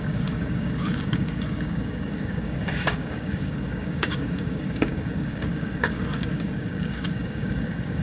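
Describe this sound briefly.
Cuisinart JK-17P1 stainless steel electric kettle heating water, a steady low rumble of water coming up to the boil.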